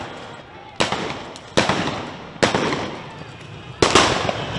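A series of sharp gunshot bangs in a street clash, about six in all, irregularly spaced and each trailing off in an echo off the surrounding buildings; two come in quick succession near the end.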